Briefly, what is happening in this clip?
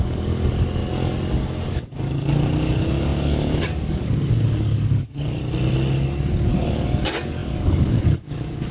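Motorcycle engine revving hard in long rising pulls as the rider accelerates through wheelies. The pitch climbs several times, with brief dropouts between.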